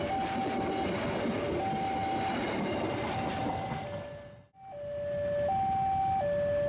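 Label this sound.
level crossing alarm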